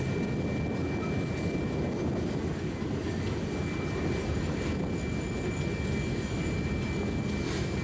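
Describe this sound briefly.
Freight train of boxcars and refrigerator cars rolling past at steady speed: a continuous rumble of cars and wheels on the rails, with a thin, steady high whine running through most of it.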